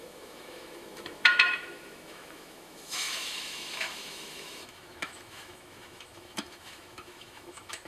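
Two sharp metallic clinks about one and a half seconds in, then a couple of seconds of rustling as the man goes into the canvas tent, followed by a few faint sharp clicks.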